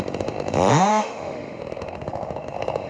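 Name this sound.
chainsaw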